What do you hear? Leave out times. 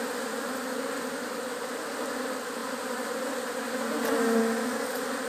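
A dense cluster of honeybees buzzing steadily as a large colony.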